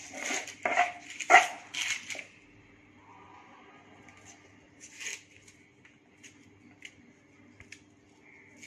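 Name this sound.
knife cutting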